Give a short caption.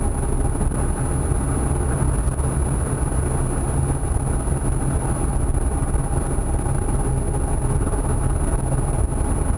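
A car's engine and road noise heard from inside the cabin while driving slowly along a street: a steady low drone, with a constant high-pitched whine over it.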